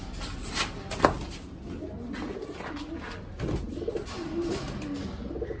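Racing pigeons cooing, low wavering coos through the second half, with two sharp knocks about a second in.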